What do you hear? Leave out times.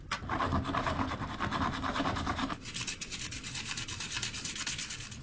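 Sandpaper rubbed back and forth in quick strokes, scuffing plastic so the JB Weld epoxy will adhere.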